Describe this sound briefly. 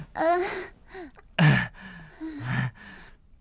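Sexual vocalizations.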